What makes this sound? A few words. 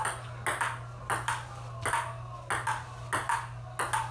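ping pong ball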